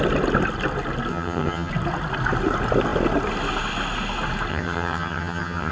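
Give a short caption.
Underwater sound of a scuba diver breathing through a regulator.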